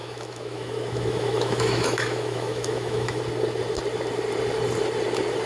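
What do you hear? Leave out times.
Hauscook FCH-D220 instant ramen cooker running with a steady electric hum while the broth simmers with faint crackles.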